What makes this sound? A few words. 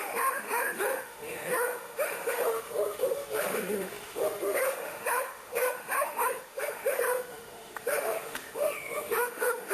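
dog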